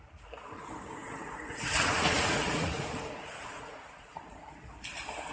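Sea waves breaking and washing up a sandy beach: a surge of surf swells about one and a half seconds in and fades away, and another wash begins near the end.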